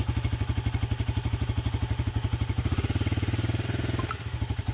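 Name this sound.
motorcycle engine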